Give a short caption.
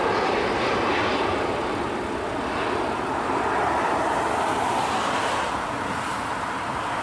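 Four Rolls-Royce RB211 turbofans of a Boeing 747-436 at take-off power as it lifts off and climbs out.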